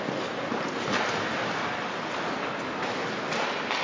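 Ice rink noise during hockey play: a steady hiss with a few sharp clacks and knocks, such as sticks, puck and skates on the ice and boards.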